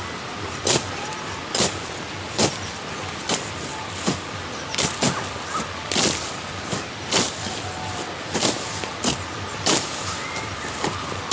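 Blade strokes slashing through grass while clearing a field by hand: a series of short sharp cuts, about one a second at an uneven pace.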